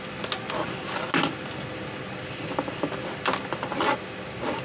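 Hands handling wires and small parts on a workbench: scattered light clicks, taps and rustles, with a sharper knock about one and a half seconds in and a few more clicks near the end.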